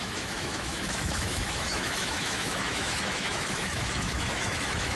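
Heavy typhoon rain falling steadily, with gusts of wind buffeting the microphone in low rumbling surges; it grows louder toward the end.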